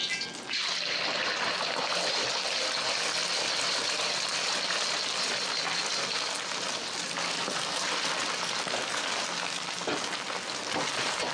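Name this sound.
wok frying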